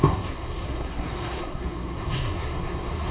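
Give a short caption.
A wooden spatula and tortillas clacking and scraping on a nonstick griddle as corn tortillas are turned: a handful of short, separate knocks over a low steady hum.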